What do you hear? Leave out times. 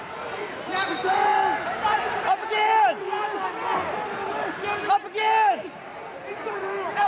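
Coaches and spectators shouting short calls across a large arena, with several sharp, loud peaks standing out.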